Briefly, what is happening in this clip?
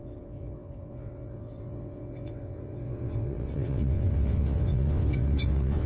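Steady hum under a low rumble that grows louder.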